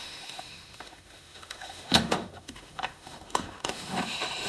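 Plastic toy car carrier truck being handled: scattered clicks and knocks of plastic parts, the loudest about two seconds in and a cluster of smaller ones near the end.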